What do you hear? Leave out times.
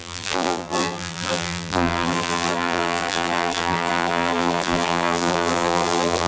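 Irregular splashing and handling noise as washed green chili peppers are moved about.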